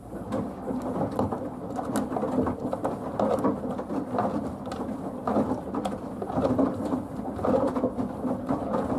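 Samsung WW90K5410UW front-loading washing machine's drum turning, with wet laundry tumbling and sloshing through water. The sound comes in surges about once a second with occasional sharp clicks, and it starts and stops as one turn of the drum.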